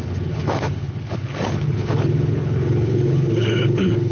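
A motor vehicle's engine running steadily, growing louder over the second half, with a few sharp clicks over it.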